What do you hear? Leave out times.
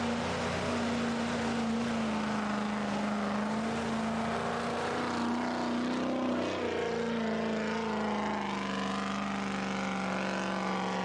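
Land Rover Discovery's tuned Rover V8 engine pulling hard at steady revs as the truck ploughs through deep mud.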